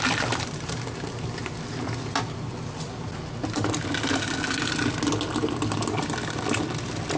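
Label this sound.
blender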